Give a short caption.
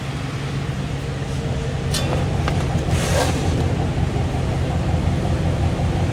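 A 2008 GMC Sierra 1500's 4.3-litre V6 idling steadily, heard at the exhaust.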